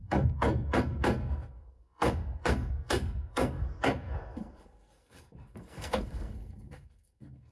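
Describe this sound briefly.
Hammer driving hand-forged rosebud nails into wooden roof sheeting boards.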